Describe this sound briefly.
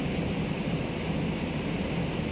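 Steady low drone of a boat's engine running on the river, under an even rushing hiss of water and wind.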